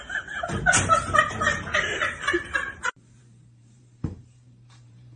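People laughing, cutting off abruptly about three seconds in; after that a faint steady low hum with a single short knock.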